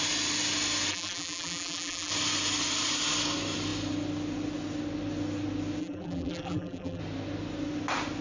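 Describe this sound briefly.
Steam wand of a Fracino Contempo dual-fuel espresso machine hissing as steam is let through.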